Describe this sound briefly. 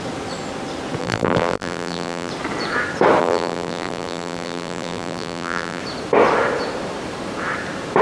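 Woodland birds calling.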